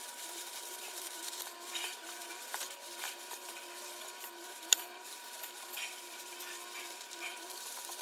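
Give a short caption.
Food-preparation handling sounds while making gimbap: scattered light taps and knocks of gloved hands, ingredients and containers on the counter, over a steady electrical hum.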